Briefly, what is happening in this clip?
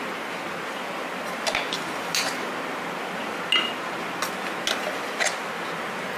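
Steel spoon clinking and scraping against a glass jar and a steel mixer jar as ground garam masala powder is spooned into the jar. The clinks are scattered, several coming in quick clusters, with a faint steady hiss underneath.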